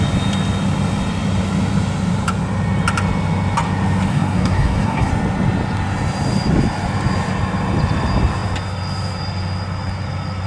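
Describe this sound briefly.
Fendt 718 Vario tractor's six-cylinder diesel running steadily at working revs while ploughing.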